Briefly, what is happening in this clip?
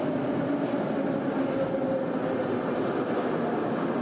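81-717/714 ('Nomerny') metro train braking into the station.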